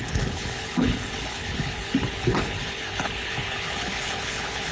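Caramel syrup (sugar cooked golden, then thinned with water) bubbling with a steady hiss in a nonstick saucepan as the sugar dissolves, stirred with a silicone spatula. The spatula knocks against the pan a few times, loudest about a second in and again about two and a half seconds in.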